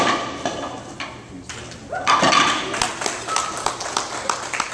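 A loud crack of a breaking strike, with pieces clattering away over the next second. About two seconds in, a short burst of cheering, then scattered hand claps from a few onlookers.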